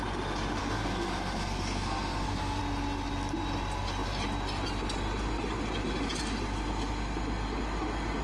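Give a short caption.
Heavy diesel engine running at idle with a low rhythmic pulse.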